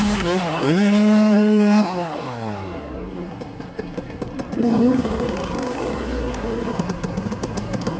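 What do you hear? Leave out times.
Dirt bike engine being ridden hard, its pitch climbing and dropping again and again as the throttle is worked and gears change.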